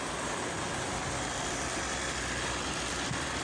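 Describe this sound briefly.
Several robot vacuums (iRobot Roombas, a Eufy and a Shark ION Robot) running together as they sweep up scattered rice, giving a steady whir of motors and brushes with a faint high whine. The sound slowly grows louder.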